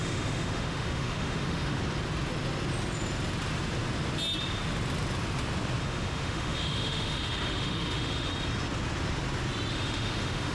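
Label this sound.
traffic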